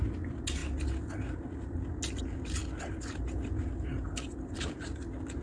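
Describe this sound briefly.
Shaved freezer ice being scraped and crunched: irregular scratchy, crackly clicks over a steady low hum.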